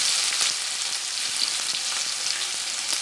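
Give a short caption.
Crushed garlic and grated ginger sizzling in hot oil in a metal kadai, with a few light clicks of a metal ladle stirring against the pan.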